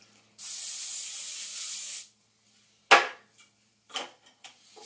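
Aerosol can of nonstick cooking spray spraying once: a steady hiss lasting about a second and a half. About a second after it stops there is one sharp knock, followed by a few faint clicks.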